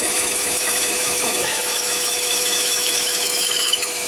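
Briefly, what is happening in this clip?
Chinese mini lathe turning a slitting saw in its chuck, sawing a slot into a bar clamped in the tool holder: a steady metal-cutting noise with many ringing tones and a fast, even chatter from the saw teeth.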